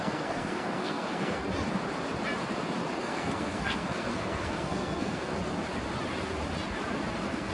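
Steady wash of sea surf on a rocky shore, with wind noise on the microphone. A few faint, brief high sounds sit over it.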